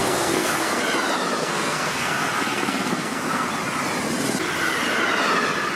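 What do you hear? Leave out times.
Amtrak passenger train of Siemens Venture coaches passing fast.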